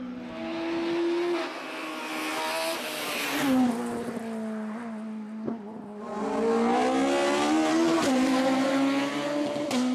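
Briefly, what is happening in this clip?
Race-prepared hillclimb touring car engines at high revs.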